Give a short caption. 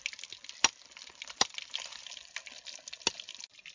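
Knife chopping on a wooden cutting board, a handful of sharp strikes at uneven intervals.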